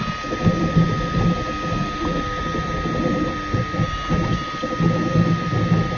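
Ultimaker 3 Extended 3D printer at work: its stepper motors hum in short runs that start and stop as the print head moves, over a steady high-pitched whine.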